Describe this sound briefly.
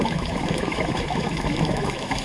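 Scuba diver breathing through a regulator underwater.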